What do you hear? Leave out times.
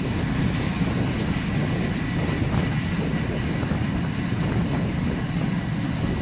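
Jet engines of F/A-18 fighters running on a carrier flight deck: a steady rushing noise with a high turbine whine.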